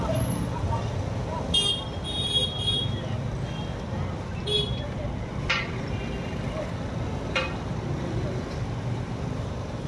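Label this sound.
siren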